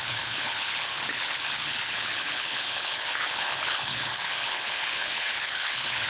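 Chopped vegetables sizzling in hot oil in an aluminium pressure-cooker pan while being stirred with a spatula, a steady frying hiss.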